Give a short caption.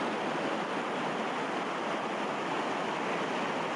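Fast-flowing mountain stream rushing over rocks, a loud, steady noise of running water, heard from right in the current.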